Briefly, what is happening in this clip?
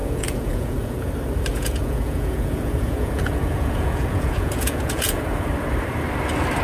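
A cat eating from a stainless-steel bowl.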